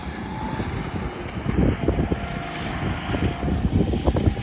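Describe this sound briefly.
Go-kart engine buzzing from across the track, its pitch shifting as it runs through the corners.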